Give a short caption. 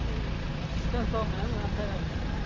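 Indistinct voices talking over a steady low engine-like rumble.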